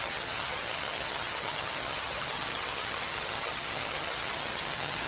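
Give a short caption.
Heavy tropical rain pouring steadily on foliage and ground, a dense, even hiss.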